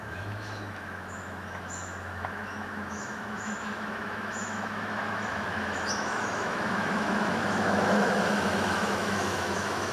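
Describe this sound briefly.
Adelaide Metro 4000-class electric multiple unit approaching on the track.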